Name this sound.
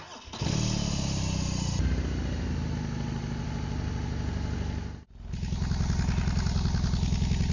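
motorcycle engine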